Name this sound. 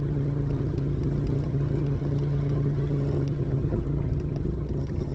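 motorcycle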